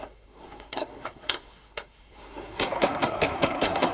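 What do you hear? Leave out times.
Electric sewing machine stitching a narrow zigzag, running in spells.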